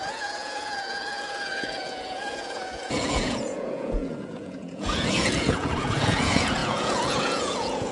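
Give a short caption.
Electric motors and gearboxes of 1/10-scale RC crawler trucks whining as they climb over rock and forest ground, the pitch shifting with the throttle.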